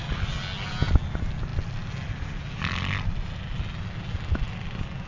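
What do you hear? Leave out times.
Trigger spray bottle squirting salt-removing solution onto a jet ski engine, in three short hissing sprays with a few trigger clicks. Under them is a steady low rumble of wind on the microphone.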